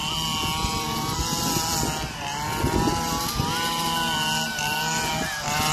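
A small engine running steadily, its pitch dipping and rising several times as the revs change.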